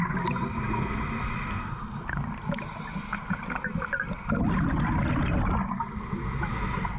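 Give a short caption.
Scuba regulator breathing heard underwater.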